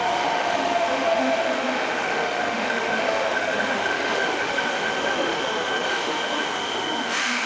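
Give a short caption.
Fukuoka City Subway train braking into the station: rolling rumble with a motor whine falling slowly in pitch as it slows, and a thin steady wheel or brake squeal.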